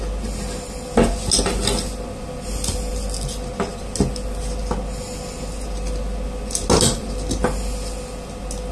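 Hard plastic parts of a red earmuff cup and a Bluetooth headphone being handled and fitted together: scattered small clicks and clatters, with louder knocks about one and a half seconds in and about seven seconds in.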